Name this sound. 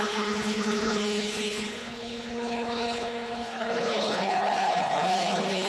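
kart engine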